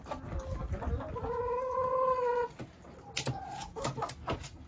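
Chickens clucking in a coop, with one chicken giving a drawn-out call lasting over a second, about a second in. A few sharp knocks follow near the end.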